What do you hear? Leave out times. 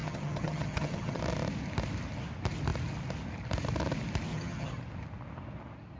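Fireworks display.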